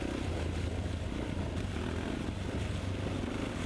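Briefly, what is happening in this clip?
Four-stroke single-cylinder dirt bike engine running close to the microphone while riding, its pitch rising and falling repeatedly as the throttle is opened and eased off.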